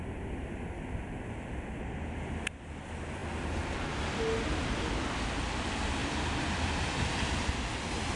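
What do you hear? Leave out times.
Street traffic on wet asphalt: a steady hiss of tyres on the wet road, mixed with wind on the microphone, as an electric bus draws up to the stop.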